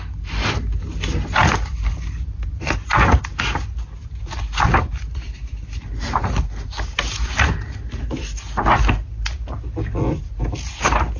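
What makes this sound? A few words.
book pages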